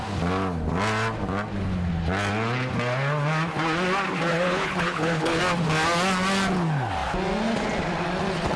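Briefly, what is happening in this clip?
Rally cars driven hard: engines revving up and dropping back over and over as the drivers change gear and lift off.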